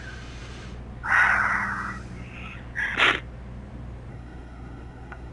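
Breathy sounds from a person: a long, heavy breath out about a second in, then a short, sharp breath or sniff about two and a half seconds in.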